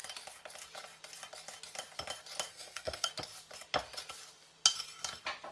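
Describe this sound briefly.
A metal teaspoon stirring a thin cornflour-and-sugar paste in a ceramic bowl, scraping and clinking irregularly against the bowl.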